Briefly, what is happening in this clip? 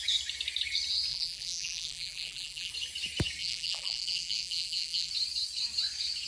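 Steady, faint chorus of insects, crickets among them, trilling in fine rapid pulses, with a few faint bird chirps.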